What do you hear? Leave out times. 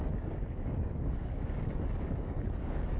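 Wind rushing and buffeting over a bike-mounted camera's microphone on a fast bicycle descent: a loud, steady, low rumbling noise.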